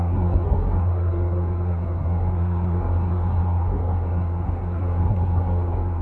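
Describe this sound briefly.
Continental O-470 six-cylinder engine and propeller of a 1957 Cessna 180 running steadily at full takeoff power during the climb-out, heard from inside the cabin as a loud, even drone.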